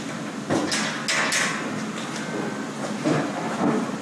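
Rotating cabinet section of a red birch entertainment unit turning on Reversica swivel hardware, giving a few faint knocks and clicks: a cluster in the first half and two more near the end.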